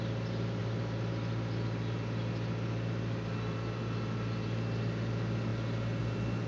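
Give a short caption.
Caterpillar TH355B telehandler's diesel engine running steadily while the boom raises and extends, with a steady high whine over the engine note.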